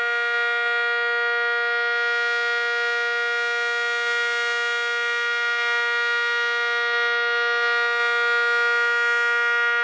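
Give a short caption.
ACA Cyclone dual-tone outdoor warning siren sounding a steady chord with its top cover missing.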